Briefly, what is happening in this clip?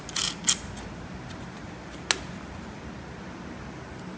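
Small clicks and light scraping of fingers turning a small screw by hand, fastening a telescopic pole into the port of an inspection camera's wheel tray.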